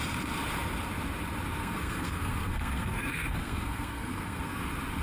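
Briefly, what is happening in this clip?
Wind rushing over the camera of a paraglider in flight: a steady low rumble that swells and eases with the gusts.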